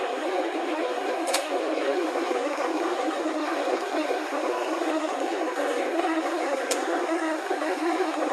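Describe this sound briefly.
A JCB tracked excavator's diesel engine running steadily as the machine crawls along a flatbed trailer deck, with a few sharp knocks scattered through.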